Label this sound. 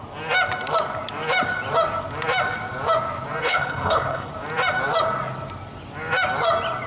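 goose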